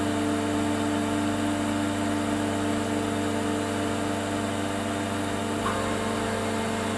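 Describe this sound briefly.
Okuma MX-40HA horizontal machining centre running with its spindle turning and no cut being made: a steady machine hum of several fixed tones that holds constant.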